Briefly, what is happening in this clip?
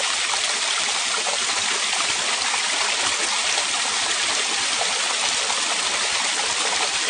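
Small waterfall in a mountain brook pouring over a mossy rock ledge and splashing into a shallow rocky pool: a steady, hissing rush of falling water.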